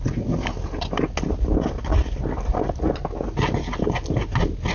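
Metal fork and spoon clicking and scraping against a plate as food is scooped up, a run of light irregular clicks.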